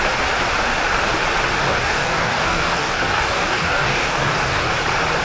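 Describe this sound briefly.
Small, low waterfall: water rushing and splashing steadily over a rocky ledge into a stream, with slight swells in the rush now and then.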